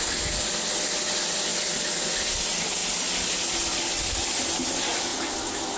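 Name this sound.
electric shower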